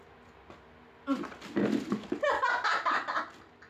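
A woman's loud wordless vocal cries in bursts, starting about a second in after a quiet moment, with some laughter.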